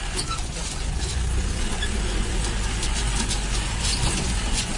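Jeep engine running low and steady, heard from inside the cab, with repeated knocks and rattles from the body as it jolts over a rough dirt track.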